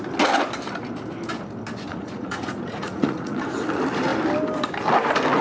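Plastic wheels of a Razor Flash Rider 360 drift trike rolling and skidding on concrete as it spins, a continuous scraping rumble broken by many sharp clicks and rattles. A voice cries out briefly near the end as the trike tips over backwards.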